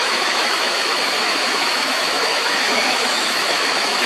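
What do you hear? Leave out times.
Stream water rushing steadily.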